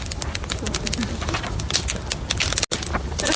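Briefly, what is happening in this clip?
Wood fire of split logs crackling in a fire bowl.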